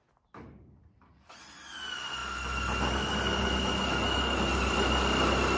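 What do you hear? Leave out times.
Cordless drill driving a screw through corrugated steel wall sheeting into the steel carport frame. After a short knock.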